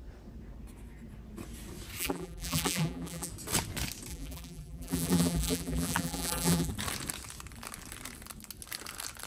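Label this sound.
plastic packaging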